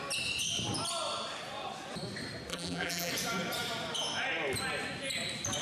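Indoor basketball game: many short high-pitched squeaks of sneakers on the hardwood court, a ball bouncing, and shouting voices of players and spectators, all echoing in a large gym.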